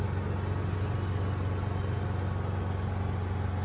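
Kawasaki Mule SX utility vehicle's single-cylinder engine running at a steady speed while the vehicle is driven, a constant low drone with no revving.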